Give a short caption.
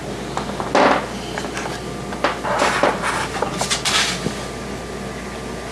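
Soft rustling and bumping.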